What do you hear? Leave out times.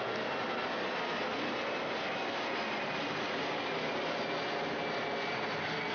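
Airbus A320 jet airliner passing overhead.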